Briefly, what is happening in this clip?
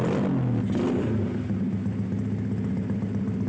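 Motorcycle engine with a modified, backfire-rigged exhaust, idling and being revved up and down again and again through an aftermarket silencer. Sharp pops come on several of the revs, the exhaust backfiring.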